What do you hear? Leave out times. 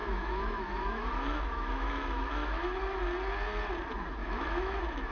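600cc micro sprint car engine at racing speed.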